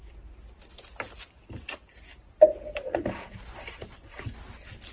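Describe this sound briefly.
Cups and a bottle being handled and set down on a covered tabletop.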